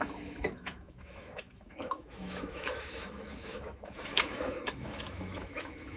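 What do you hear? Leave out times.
Metal forks and spoons clinking and scraping against ceramic bowls as noodles are eaten, in scattered short clicks.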